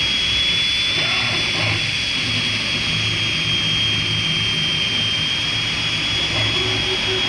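Anet A8 3D printer running mid-print. Its cooling fans make a steady high whine over a whirring hiss, and below that the stepper motors hum, their tones shifting in short stretches as the axes move.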